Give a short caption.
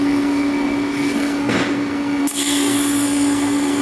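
A small handheld power tool running steadily at high speed.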